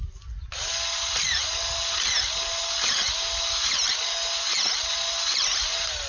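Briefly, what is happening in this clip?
Electric drill turning an earth auger into untilled soil to bore a planting hole.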